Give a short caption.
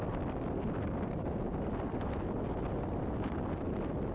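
Steady wind rushing over the microphone of an action camera moving at freeway speed, mixed with tyre and road noise. It is a loud, even rush with no change.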